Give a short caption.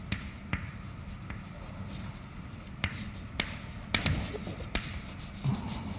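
Chalk writing on a blackboard: faint scratching broken by frequent sharp taps as the chalk strikes the board.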